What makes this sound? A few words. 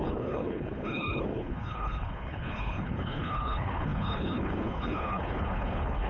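reversing alarm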